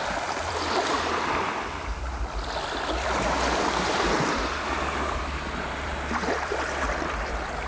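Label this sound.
waves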